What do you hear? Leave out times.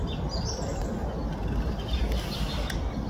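Wild birds singing and calling: scattered short high chirps.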